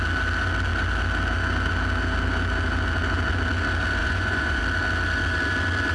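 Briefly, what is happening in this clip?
Light turbine helicopter in cruise flight, heard from inside the cockpit: a steady high turbine whine over a heavy low rumble, unchanging throughout.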